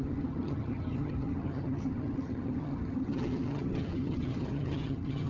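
Steady low rumble of engine and tyre noise heard from inside a moving road vehicle, with a constant low hum.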